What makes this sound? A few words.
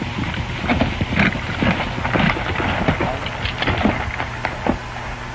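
horse hooves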